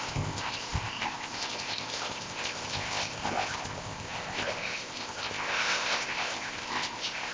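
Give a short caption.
A herd of African bush elephants drinking at a waterhole: water splashing and dribbling in irregular bursts as trunks draw up water and spill it back, with a few louder splashes along the way.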